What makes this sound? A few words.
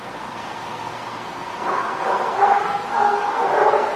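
dog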